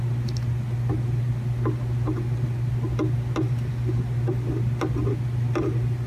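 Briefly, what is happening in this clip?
Irregular small clicks and ticks from drag-soldering the pins of a laptop LVDS display connector with a soldering iron, over a steady low hum.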